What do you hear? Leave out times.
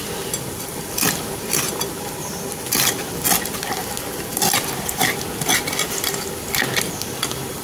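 Broad-bladed knife cutting open a whole fish on a wooden chopping board: sharp, irregular clicks and taps of the blade on the board and fish.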